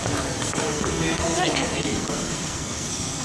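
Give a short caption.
Low murmur of several distant voices in a gym, with scattered light taps and footsteps on the wooden floor.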